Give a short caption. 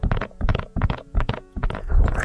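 ASMR massage sounds: hands rubbing and kneading against the microphone, giving close, crackly rustling strokes.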